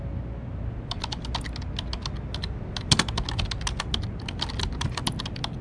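Typing on a laptop keyboard: a run of light, irregular key clicks starting about a second in.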